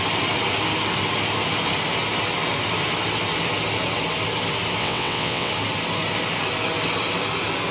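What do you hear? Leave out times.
Sawmill band saw running and cutting lengthwise through a large trembesi hardwood log, a steady whirring noise of blade and machinery.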